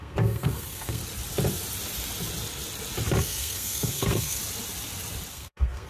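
Food sizzling in a frying pan on a stovetop, a steady hiss, with a spatula knocking against the pan about five times. The sound cuts off abruptly near the end.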